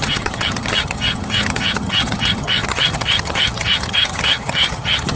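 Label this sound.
animal call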